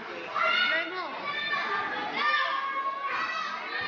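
Children in a crowd of spectators shouting and chattering, high-pitched voices calling out in several bursts.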